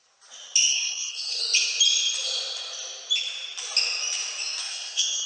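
Table tennis rally: the ball clicking sharply off bats and table, about nine hits at an uneven pace, each with a short ring and echo in the hall. The hits begin about half a second in.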